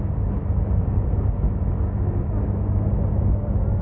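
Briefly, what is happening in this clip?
A vehicle on the move: a steady engine drone with road and wind rumble underneath.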